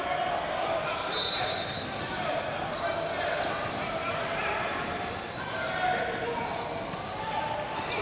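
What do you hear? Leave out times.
Basketball game in a gym: a ball bouncing on the hardwood court amid a constant hubbub of voices echoing in the large hall.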